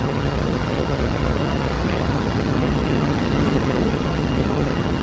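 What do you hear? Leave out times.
Steady outdoor noise of wind and rain, with a faint high-pitched whine running under it.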